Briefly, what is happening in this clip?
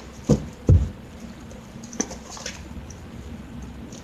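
Tarot cards being laid out on a surface by hand.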